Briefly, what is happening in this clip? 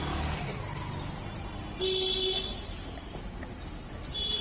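Street traffic.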